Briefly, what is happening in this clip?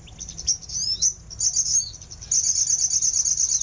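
Many small birds chirping in rapid, short, overlapping calls over a steady high-pitched insect drone.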